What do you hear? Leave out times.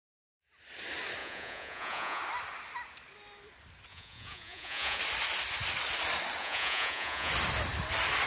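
A child in wellington boots stamping on a shingle beach and splashing in shallow sea water.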